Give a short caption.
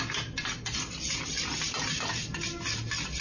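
Steel spoon clinking and scraping against a small stainless steel bowl as cornflour is spooned in and stirred with water into a slurry.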